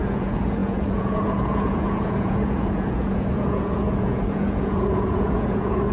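Steady background noise of a large exhibition hall: a constant low hum under indistinct crowd chatter.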